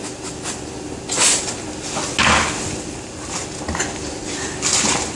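A single loud thump about two and a half seconds in, with fainter knocks and rustles before and after it.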